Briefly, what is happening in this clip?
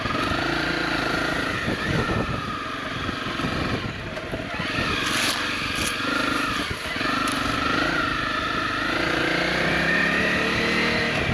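Honda CRF250 Rally's single-cylinder engine running under way, its pitch rising and falling with the throttle. Occasional knocks from the bike going over bumps in the trail.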